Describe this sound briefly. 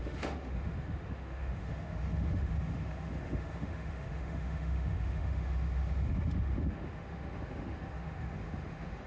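Skid steer loader's engine running, its level swelling and dipping as the machine is driven and the loader arms work the bucket.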